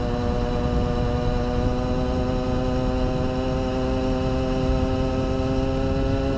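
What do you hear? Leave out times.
Two-stroke engine of a motorized bicycle running at high revs under throttle, its note climbing slowly and steadily in pitch as the bike accelerates to about 33 mph. Wind rumble on the microphone sits underneath.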